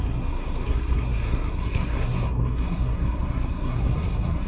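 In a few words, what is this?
boat engine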